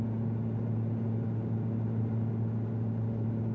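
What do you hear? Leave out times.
The steady drone of a Pilatus PC-12's single Pratt & Whitney PT6A turboprop engine and propeller, heard from inside the cabin in flight. It is a loud, even low hum with a fixed deep tone that neither rises nor falls.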